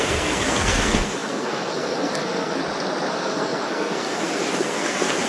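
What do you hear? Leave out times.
Mountain stream running over rocks in shallow riffles: a steady, even rush of water, with a few brief low bumps.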